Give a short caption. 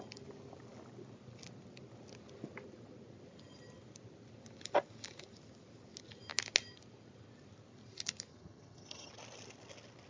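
A pink plastic icing bag being squeezed to pipe crushed Orbeez gel beads into a clear plastic cupcake mold.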